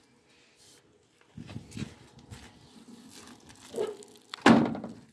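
Door of a 1965 Chevrolet Impala two-door being shut with one loud thunk near the end, after a few seconds of shuffling and light knocks as someone climbs out of the car.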